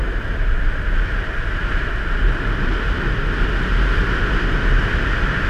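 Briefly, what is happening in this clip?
Wind rushing over a helmet-mounted GoPro and urethane longboard wheels rolling fast on asphalt during a downhill run.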